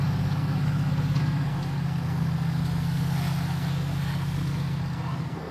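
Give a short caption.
Loaded dump truck's diesel engine running as it backs up.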